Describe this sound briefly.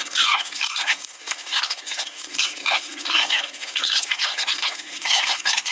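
Aerosol spray paint can hissing in short, repeated bursts as fresh red paint is sprayed onto a metal pipe vise.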